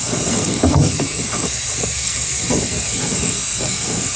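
Brazing torch flame hissing steadily on a copper refrigerant line joint, with the wet rag wrapped around the expansion valve sizzling as the heat reaches it. A brief knock about a second in.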